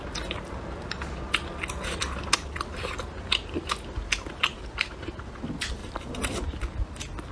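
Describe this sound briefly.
Close-miked eating: chewing with many quick, sharp crunches and clicks, and chopsticks tapping a bowl, as mouthfuls of rice, braised meat and peppers are eaten.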